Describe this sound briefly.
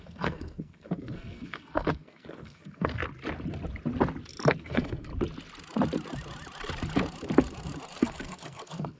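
Small waves slapping and splashing against the hull of a jet ski in irregular bursts.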